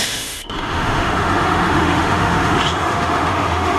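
A short hiss, like a truck's air brakes releasing, in the first half-second, then a truck engine running steadily at a low idle-like drone.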